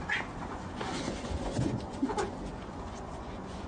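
A cat making a few short calls: one high and short, then two lower ones.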